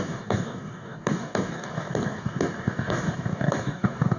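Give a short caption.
Aerial firework shells bursting in quick succession, a long run of sharp bangs and crackles.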